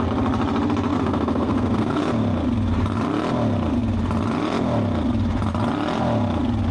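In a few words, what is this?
motorcycle engine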